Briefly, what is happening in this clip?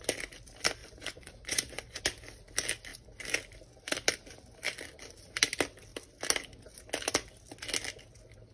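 A hand-twisted glass spice grinder grinding.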